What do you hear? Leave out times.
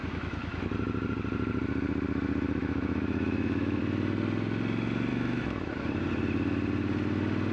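Triumph Scrambler 1200 XC's 1200 cc parallel-twin engine under way, pulling up through the gears with the pitch rising in each gear and dropping at each shift.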